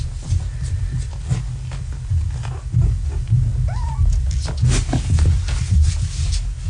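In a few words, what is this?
kitten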